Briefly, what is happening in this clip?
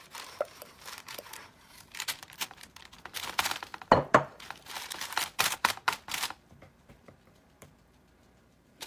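Marinated chicken pieces being handled and laid onto a parchment-lined baking pan. Intermittent crinkling of parchment paper and light clicks and knocks come with quiet gaps between them.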